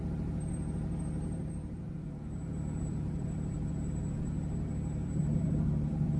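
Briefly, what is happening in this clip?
Kenworth W900 semi truck's diesel engine pulling a loaded trailer up a long mountain grade, running steadily under load.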